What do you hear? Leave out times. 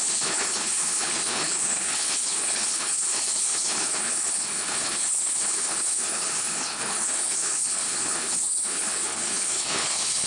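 Oxy-acetylene torch flame hissing steadily as it heats metal in a gravity ingot mold.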